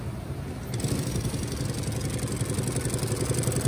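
Shunfa SF-20606 two-needle walking-foot industrial sewing machine: a steady low motor hum, then about a second in the machine starts sewing a webbing strap with a fast, even mechanical clatter that keeps on.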